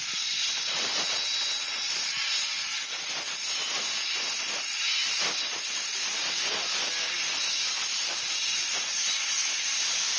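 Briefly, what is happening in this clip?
Loud, steady hiss of steam venting from the boiler top of S.P.&S. 700, a 4-8-4 steam locomotive, heard from the cab while it runs.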